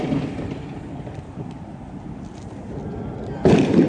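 Two loud bangs from blasts in a street clash, one at the very start and another about three and a half seconds in, each followed by a short rumbling decay.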